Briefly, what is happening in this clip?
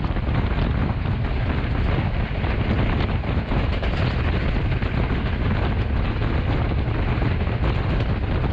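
Passenger train running fast, heard from an open carriage window: a steady rush of wind buffeting the microphone over the low rumble of the carriages on the track.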